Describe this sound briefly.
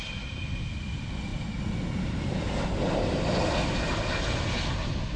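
Jet engines of a large four-engine military jet running on the runway.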